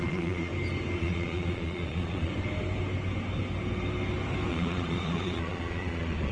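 Diesel truck engines running steadily, mixed with the noise of heavy traffic passing on the road.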